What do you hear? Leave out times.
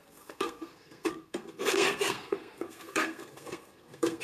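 Kitchen knife scraping and prying around the metal lid of a tin-can money box, cutting it open. The strokes come in irregular scrapes, about ten in all, with the can ringing under them.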